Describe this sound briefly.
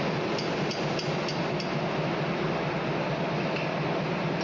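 Steady machinery running in a workshop.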